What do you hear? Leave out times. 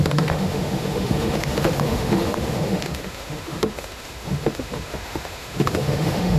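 Electric motors and gear drivetrains of RC crawlers whining in short bursts, several times, as they are throttled along a rough trail. A steady hiss with scattered ticks runs underneath.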